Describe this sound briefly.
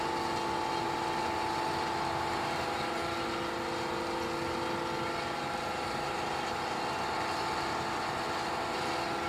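Plastic granule (gitti) extruder running, its electric drive and reduction gearbox turning the screw: a steady mechanical drone with several constant whining tones.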